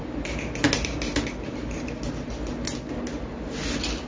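Small plastic model-kit parts being handled and fitted, giving sharp clicks and taps: a quick cluster about a second in, then scattered single clicks, with a brief rubbing hiss near the end.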